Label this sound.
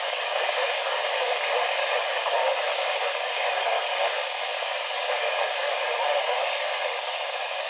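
weather radio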